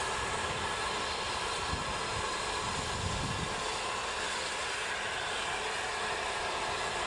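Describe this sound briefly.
Steam locomotive moving slowly with its train, with a loud, steady hiss of escaping steam.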